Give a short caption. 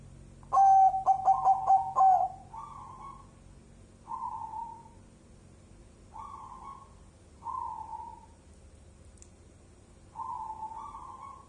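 Zebra dove (perkutut) cooing.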